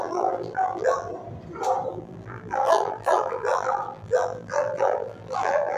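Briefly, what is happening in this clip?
Dogs barking in a shelter kennel block, many barks following one another with hardly a pause.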